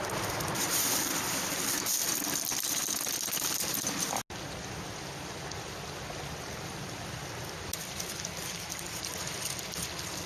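Scattered clicks and scrapes over outdoor background noise, then an abrupt cut about four seconds in to the steady, even wash of a small river flowing.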